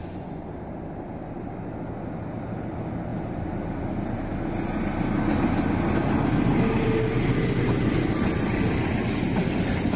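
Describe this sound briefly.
Diesel-hauled passenger train passing close by: the locomotive and its coaches rumble over the rails with wheel clatter.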